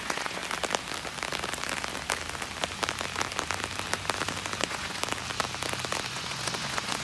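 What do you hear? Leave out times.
Steady rain falling on wet pavement and grass, a dense even patter of drops.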